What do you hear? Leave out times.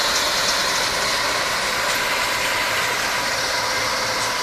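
Bizon Z056 combine harvester at work in a grain crop: the steady drone of its diesel engine mixed with the whirr of its cutting and threshing gear.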